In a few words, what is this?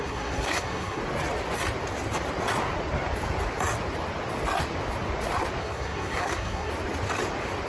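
snow shovel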